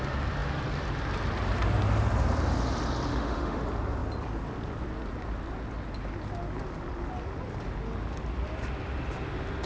Berlin: Vermessungspunkt Friedelstraße / Maybachufer - Klangvermessung Kreuzkölln ::: 28.01.2013 ::: 16:54
Berlin, Germany, 28 January 2013